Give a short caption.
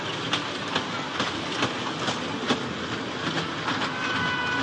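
Children's amusement-ride mini train running around its small track, its wheels clattering steadily over the rail joints.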